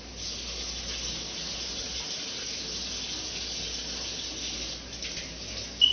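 Plantain puff puff dough balls deep-frying in a saucepan of oil, a steady sizzle. There is a brief high-pitched ping near the end.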